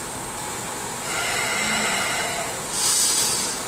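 A man breathing faintly and slowly, with a long breath about a second in and another near the end.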